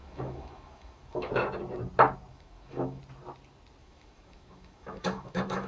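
Hand-forged iron fireplace crane parts knocking and clunking against wooden boards as they are handled and fitted together, in a few short clusters of knocks. The loudest knock comes about two seconds in, with another cluster near the end.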